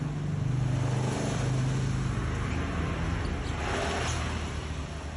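A motor vehicle engine running with a low, steady hum that grows louder for a couple of seconds about half a second in, then a brief swell of broader noise about four seconds in.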